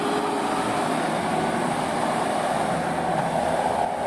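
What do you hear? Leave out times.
2003 Bobcat S185 skid steer's Kubota 2.0 L four-cylinder diesel running steadily, loud, with a steady whine over the engine noise.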